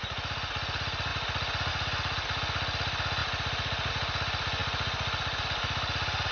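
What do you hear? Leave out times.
Honda CB190SS single-cylinder engine heard at the exhaust.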